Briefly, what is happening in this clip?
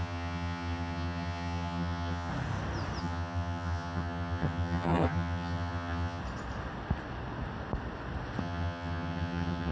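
Steady outdoor ambience: a low rumble of distant town traffic under wind hiss, broken by a few sharp clicks.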